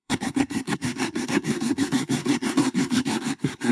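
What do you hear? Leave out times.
Knife sawing through a corrugated cardboard box in quick back-and-forth strokes, a rapid rasping scrape.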